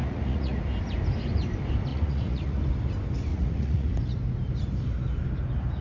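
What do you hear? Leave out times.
Small birds chirping in short, high notes several times over a steady low outdoor rumble.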